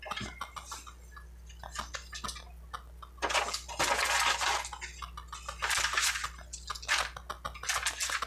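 Paper and plastic packaging crinkling and rustling in several short bursts as hands handle it, with light clicks and taps in between.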